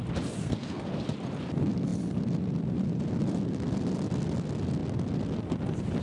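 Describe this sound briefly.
Strong wind buffeting the camera microphone.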